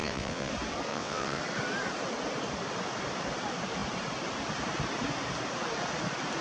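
Steady rushing noise of wind and sea water, even and unbroken.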